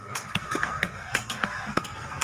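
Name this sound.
knife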